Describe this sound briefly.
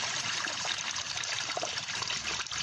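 Irrigation water gushing steadily out of a hose outlet and running into a flooded furrow between corn plants.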